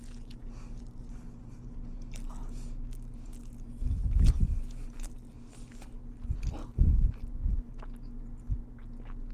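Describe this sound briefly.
Close-miked biting and chewing of a Korean corn dog, in irregular mouthfuls.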